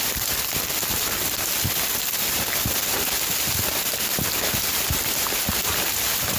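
Steady rain falling on the forest, a constant hiss broken by many irregular, sharp drop taps.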